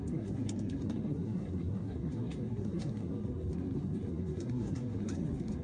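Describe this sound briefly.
Steady roar of an airliner in flight heard from inside the cabin: engines and rushing air, with a few light clicks.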